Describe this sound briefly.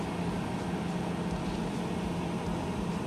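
Concrete mixer truck's diesel engine running steadily with a low hum.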